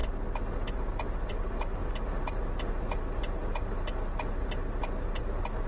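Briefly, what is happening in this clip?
Semi-truck diesel engine idling, heard inside the cab.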